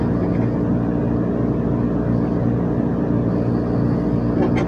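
A steady low hum throughout. Near the end comes a short burst of scratching as a blade scrapes the silver coating off a letter spot on a scratch-off lottery ticket.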